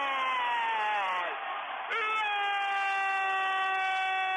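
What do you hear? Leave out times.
A football commentator's drawn-out shouted goal cry, 'gooool', held in long loud notes whose pitch slides downward.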